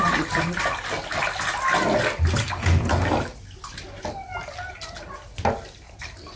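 Water running and splashing for about three and a half seconds, then stopping; a few light knocks follow.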